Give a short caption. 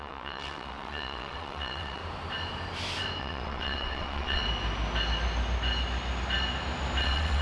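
GO Transit commuter train passing.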